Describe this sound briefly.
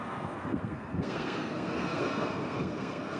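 Jet aircraft engines as a plane passes overhead.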